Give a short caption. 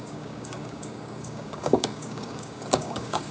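Six-week-old kittens play-fighting on a cat tree, their claws clicking and scratching on its sisal scratching pad and carpet.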